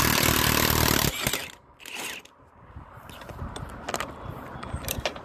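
Milwaukee Fuel cordless impact wrench hammering on a 1-1/4 in saddle bolt for about a second and a half, then stopping, as the bolt is loosened to release the undecking saddle. Light metal clicks and rattles follow.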